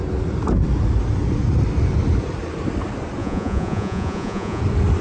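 The door of a 2021 Hyundai Elantra shutting once, a single sharp knock about a second in, over steady wind noise on the microphone.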